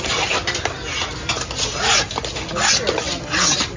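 A large knife scraping scales off a fish on a wooden chopping block, in repeated quick scraping strokes that also drag across the wood.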